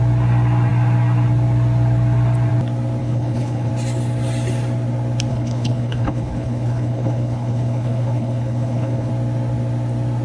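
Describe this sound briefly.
A steady low electrical hum.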